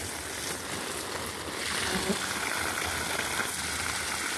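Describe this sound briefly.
Water from a garden hose spraying onto lime-tree leaves and damp soil.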